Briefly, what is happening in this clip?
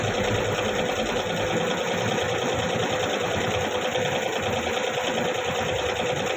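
A machine running steadily with a rapid, even clatter.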